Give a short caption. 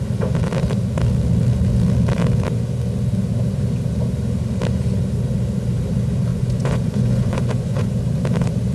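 Steady low hum and hiss of an old videotape recording's room tone, with a scattering of short clicks and ticks.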